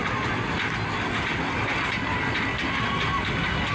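Fairground dragon kiddie train running around its circular rail track, with short sharp clicks about twice a second over a steady background of fair crowd noise.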